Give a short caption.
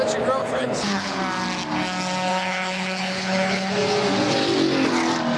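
Race cars passing one after another through a corner, their engine notes overlapping and sweeping up and down in pitch as each car comes by.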